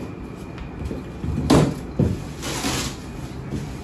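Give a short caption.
Plastic packaging wrap crinkling and tearing as it is pulled off a cardboard treadmill box, in scattered rustles. A sharp knock.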